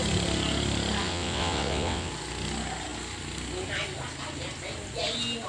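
A motor vehicle's engine running low and steady, fading out about two seconds in, with faint voices in the background afterwards.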